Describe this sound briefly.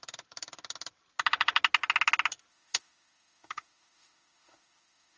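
A mallet handle tapping pistons down through a ring compressor into the Subaru EJ25 block's cylinder bores, in rapid runs of taps.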